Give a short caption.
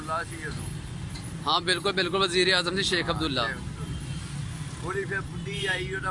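A man speaking in three short spells with pauses between, over a steady low background rumble.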